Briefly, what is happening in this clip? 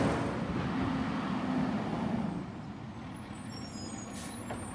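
Autocar garbage truck with a Heil Multitask automated side-loader body running at work.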